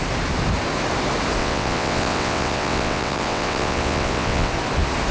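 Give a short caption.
Heavy rain and wind, with gusts buffeting the microphone and a deep rumble.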